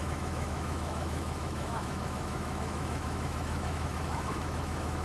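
A small river ferry's engine running steadily underway, a low, even drone with a noisy wash above it.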